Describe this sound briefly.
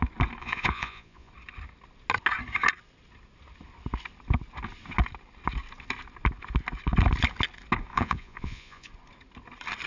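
Red oak leaves and twigs rustling and scraping against the climber's head-mounted camera as he moves through the canopy, with scattered sharp clicks and knocks.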